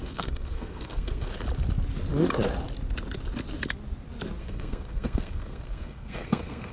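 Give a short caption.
Rustling, crackling and clicking of gear being handled in a nylon fishing tackle bag, over a steady low rumble.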